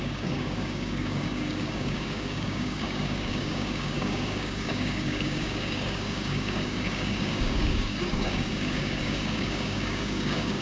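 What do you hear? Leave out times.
Aquarium filter pump running with a steady low hum and a wash of moving water.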